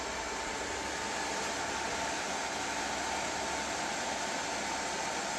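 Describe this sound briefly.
Steady whirring hiss with a low hum and a thin, steady high whine. This is the hybrid inverter and the 3000 W electric kettle running together at full load, drawing about 118 A from the 24 V LiFePO4 battery.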